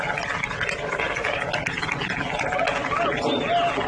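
Spectators at a tennis match, many voices at once, laughing and cheering.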